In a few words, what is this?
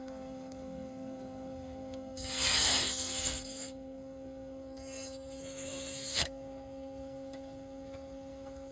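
tire valve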